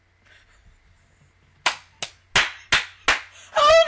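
Five loud, sharp hand strikes in quick succession, beginning a little before halfway, followed near the end by the start of excited, high-pitched laughter.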